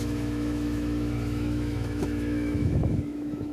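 A fishing boat's inboard engine running steadily at an even speed. About two and a half seconds in there is a brief loud low thump or rumble.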